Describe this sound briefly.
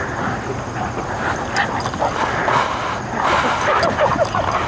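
Golden retrievers play-fighting: snuffling, mouthing and scuffling noises from the dogs.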